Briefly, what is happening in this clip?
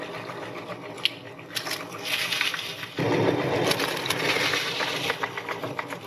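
Electric meat grinder running with a steady motor hum while it crushes crunchy cookies, with a dense crackling as the crumbs are forced through the cutting plate.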